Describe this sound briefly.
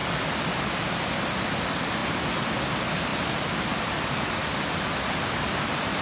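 Shallow river rushing over a low rock ledge and rapids: a steady, even rush of water.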